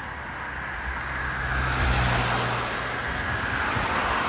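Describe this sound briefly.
British Airways Airbus A321neo's CFM LEAP-1A jet engines on landing approach.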